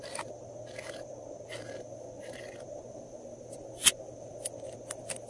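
A marker pen's tip scratching and dabbing on slime, four short strokes, then a sharp plastic click about three and a half seconds in as the pen's cap snaps on, followed by several lighter plastic clicks from handling the pens.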